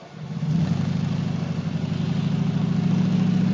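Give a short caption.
Willys jeep's LSX V8 engine running under load as it drives through snow.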